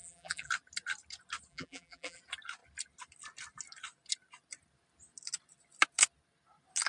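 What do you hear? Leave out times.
Close-up chewing and crunching of raw carrot and cucumber: a fast, irregular run of crisp crunches with a few louder bites.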